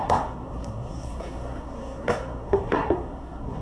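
Light clicks and taps of cardboard camera packaging being handled: a white paperboard box and its inserts knocked and set down. A double click comes near the start, then a quick run of about four taps some two seconds later.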